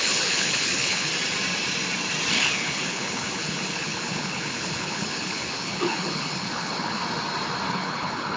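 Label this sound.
hiss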